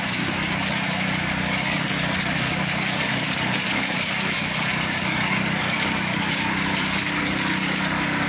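Billy Goat self-propelled core aerator's small engine running steadily at a constant speed while the machine drives its tines into hard-packed, dry lawn.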